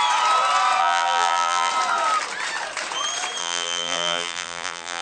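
Live comedy-club audience applauding and cheering after a punchline, with held whoops from several voices and a whistle about halfway through. It dies down over the second half.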